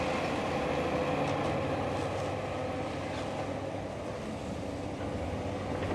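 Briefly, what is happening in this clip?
Cat 336 excavator's diesel engine and hydraulics working under load as its demolition grapple pulls at and crunches through concrete and brick rubble, with a steady whine and scattered knocks and scrapes of debris.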